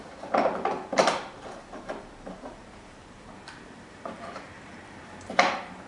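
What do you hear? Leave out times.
Jigsaw puzzle pieces being picked up, slid and set down on a tabletop and puzzle tray: scattered light taps and knocks.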